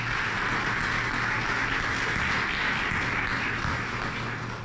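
Audience applauding, starting at once and fading toward the end.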